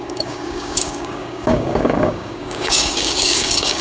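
Kitchenware clinks and a knock from a stainless steel pressure cooker pot and its glass lid, then a wooden spoon stirring soaked Great Northern beans in the pot, with a run of quick clicking rattles near the end.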